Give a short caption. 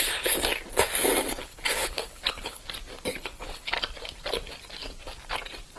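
Close-miked crunching bites and chewing of a breaded deep-fried cutlet coated in chili sauce: a steady run of crisp crunches.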